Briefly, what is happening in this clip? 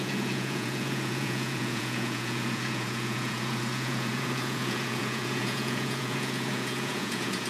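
Farm tractor engine running steadily while pulling a New Holland 315 small square baler at work.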